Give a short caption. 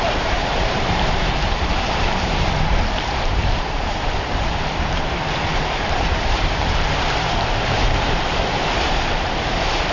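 Boats running through rough inlet water: engine noise and the rush of waves and wake blend into a steady roar, with strong wind buffeting the microphone.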